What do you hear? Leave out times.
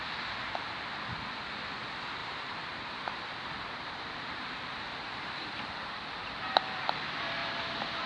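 Croquet mallet striking balls.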